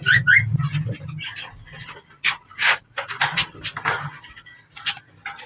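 Cockatiel giving two quick rising chirps just after the start, followed by a scatter of short scratchy clicks and rustles.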